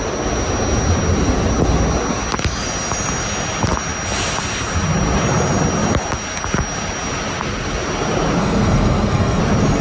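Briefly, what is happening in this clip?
R68-series New York subway car running along the track, heard from inside the front of the train: a continuous rumble of wheels on rail.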